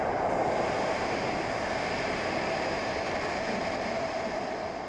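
Beijing Subway Line 11 train pulling away into the tunnel, its steady running noise fading toward the end as it recedes.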